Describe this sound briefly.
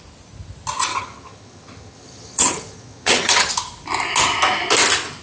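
Hand pliers clicking and clacking against electrical wire and a steel junction box as the wires are worked: scattered sharp clicks.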